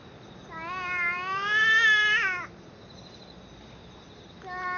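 A stray cat's long, drawn-out yowl that rises in pitch for about two seconds and then breaks off. A second yowl starts near the end. It is the warning yowling of two cats in a close standoff.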